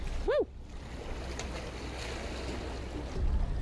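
Small waves washing and sloshing against the jetty's boulders, with wind rumbling on the microphone that grows stronger near the end.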